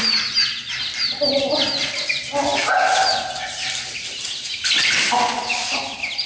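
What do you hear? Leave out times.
A flock of chickens clucking and calling in short, scattered notes while they feed.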